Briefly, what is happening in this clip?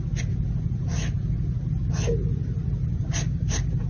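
Pen strokes on sketchbook paper: a dozen or so short strokes with pauses between them, over a steady low hum.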